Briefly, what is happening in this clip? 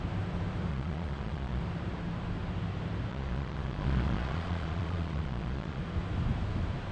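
Outdoor ambience of wind blowing across the microphone over a constant low hum.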